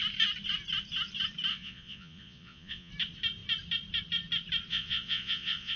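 Rapid, evenly repeated high animal calls, about six a second, over a thin steady high whine. The calls thin out one and a half to two and a half seconds in, pick up again, then fade out near the end.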